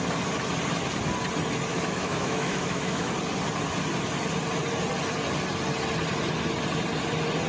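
Concrete mixer truck's diesel engine running steadily while the drum discharges concrete down the rear chute.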